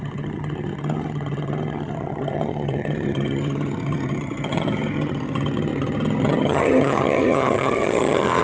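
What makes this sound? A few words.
chainsaw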